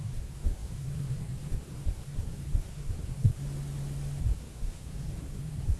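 A steady low hum with soft, low thumps repeating about three times a second at slightly uneven intervals.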